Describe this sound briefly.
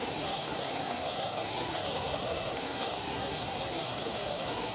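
Heavy rotator wrecker's diesel engine running steadily, driving the boom hydraulics while the boom lifts and rolls a loaded tanker trailer.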